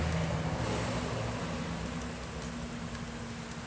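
Steady low rumble of road traffic, slowly fading, with a few faint small clicks.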